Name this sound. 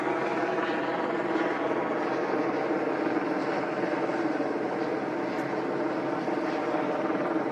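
helicopter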